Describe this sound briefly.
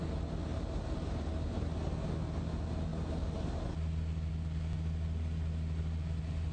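Light aircraft's engine and propeller droning steadily in cruise, heard inside the cabin with a rushing noise over a deep hum.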